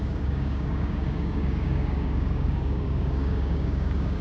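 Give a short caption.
Heavy diesel truck engine idling: a steady low rumble.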